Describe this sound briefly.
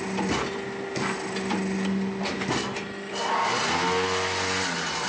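Fly ash brick making machine running, with a steady hum and scattered metallic knocks and clanks.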